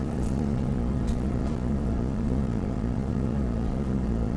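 Steady low machine hum with a constant drone that does not change.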